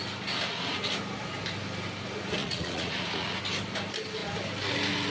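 Steady hum of an automatic button feeder's vibratory bowl on a button-sewing machine, over a continuous wash of workshop machine noise.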